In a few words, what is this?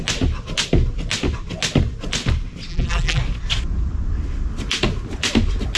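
jump rope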